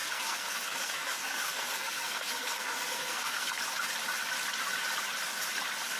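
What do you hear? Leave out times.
Steady rush of flowing water.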